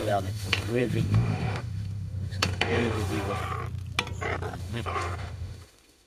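Metal ladle stirring a pot of vegetable broth, with a sharp clink of ladle on pot every second or two. A steady low hum runs underneath and cuts off about six seconds in.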